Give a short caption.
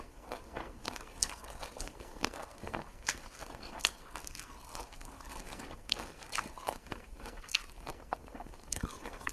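Close-miked chewing of crisp fried Vietnamese spring rolls (chả giò) with rice-paper wrappers, eaten wrapped in lettuce and herbs: a long run of very crunchy bites and crackling chews.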